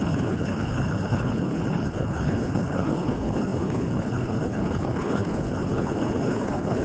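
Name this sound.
ultralight aircraft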